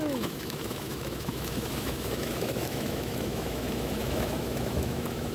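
Steady drone of a fishing boat's engine and deck machinery, with occasional knocks of salmon and handling against the metal sorting bin. Near the start there is a short pitched call that rises and falls.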